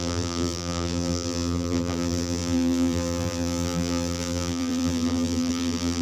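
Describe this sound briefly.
Outboard motor driving a small open fibreglass boat under way, running steadily with its engine note shifting slightly up and down a few times, over a steady rush of water and wind past the hull.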